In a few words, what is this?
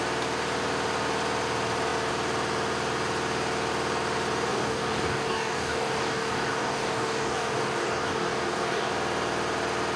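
machinery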